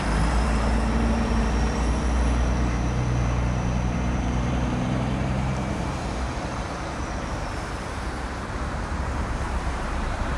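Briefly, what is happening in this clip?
Semi-truck's diesel engine running as it drives slowly away.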